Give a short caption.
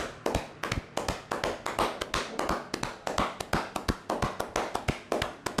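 Hands rubbing and working through hair on a man's scalp in a head massage, soft and quiet.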